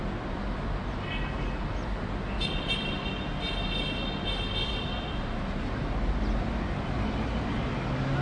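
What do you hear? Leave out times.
Distant city street traffic: a steady rumble.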